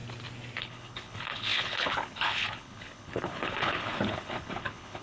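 Paper rustling and clicks from a picture book being handled and moved about, in short irregular bursts with a sharp click near the end.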